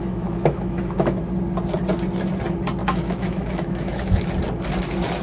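A cardboard cereal box being opened and its inner plastic bag handled, with scattered crackles and snaps and a denser crinkling about four and a half seconds in. A steady low hum runs underneath.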